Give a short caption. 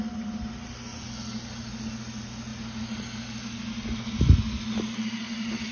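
240-volt electric pond pump running with a steady low hum.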